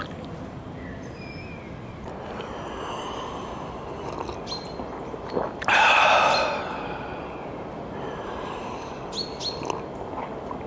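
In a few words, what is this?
moka pot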